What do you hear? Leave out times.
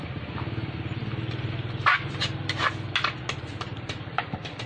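A metal spoon scraping and clicking against the inside of a clay papaya-salad mortar while the salad is scooped out.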